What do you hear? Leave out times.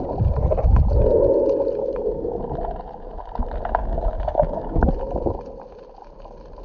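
Water sloshing and gurgling around an action camera at and just under the sea surface as a snorkeler swims, muffled when the camera is submerged.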